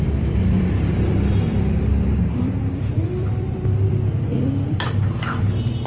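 Plastic spoon scraping and tapping against a steel plate and a bowl while spreading a vegetable filling on bread, with a few sharp clinks near the end, over a steady low hum.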